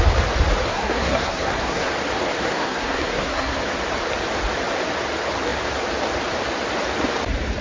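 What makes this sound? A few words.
stream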